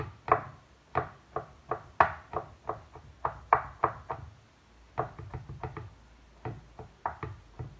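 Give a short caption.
Kitchen knife chopping garlic cloves on a wooden cutting board.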